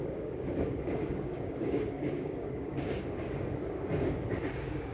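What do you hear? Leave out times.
Passenger train running at speed over a steel truss river bridge: a steady rumble with wheels clicking repeatedly over the rail joints.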